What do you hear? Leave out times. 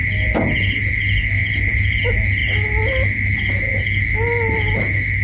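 Night insects chirping steadily: a continuous high trill with regular pulsing cricket chirps over a low hum.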